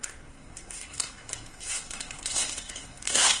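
Packaging crinkling in irregular rustles, as wrappers or plastic are handled, loudest a little before the end.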